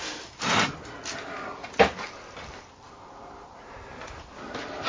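Metal engine parts being handled on a workbench: a short rubbing scrape, then a single sharp knock about two seconds in, as the crankshaft and main bearing are settled into the cast crankcase.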